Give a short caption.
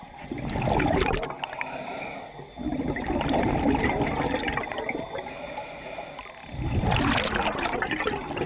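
Scuba regulator breathing, recorded underwater: a quieter hiss on each inhale.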